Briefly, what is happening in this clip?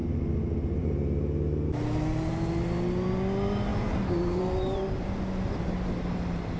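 Kawasaki Z1000R's inline-four engine pulling hard through the gears.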